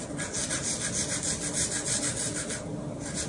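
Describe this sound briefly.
Garlic cloves grated on a fine metal rasp grater.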